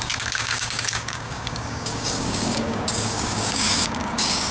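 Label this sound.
spray paint can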